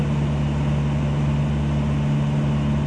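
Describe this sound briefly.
Light aircraft's engine and propeller droning steadily in level flight, heard inside the cabin.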